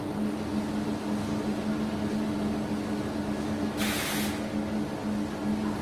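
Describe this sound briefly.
Steady hum of factory machinery.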